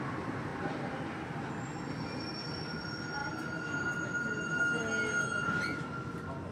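Metro train running into a station and braking, with a high steady squeal that sets in about one and a half seconds in and stops near the end, followed by a sharp knock.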